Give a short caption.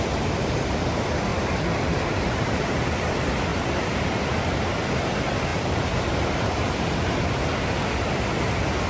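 Steady rushing roar of a fast mountain river, continuous and even in loudness.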